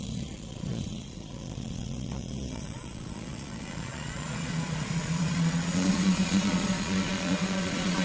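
Tricopter's electric motors and propellers spinning up: a low hum that climbs in pitch and grows louder about four and a half to five and a half seconds in, then holds a steady buzzing pitch as the craft lifts off the ground.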